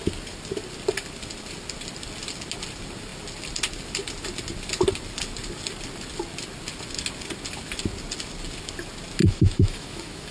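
Underwater ambience heard through a camera housing: sparse faint clicks and crackles over a low hiss. Near the end come three quick low thumps close together, the loudest sound.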